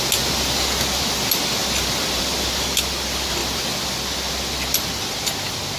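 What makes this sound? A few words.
clicks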